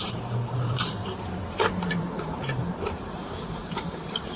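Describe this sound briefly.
A person chewing pepperoni pizza close to the microphone.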